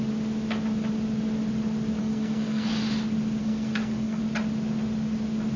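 Steady low electrical hum, with a few light clicks as small metal angle brackets are picked up and set down on a shelf panel.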